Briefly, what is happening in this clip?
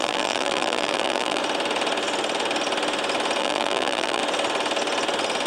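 Film projector running, a steady mechanical noise with a faint hum and no change throughout.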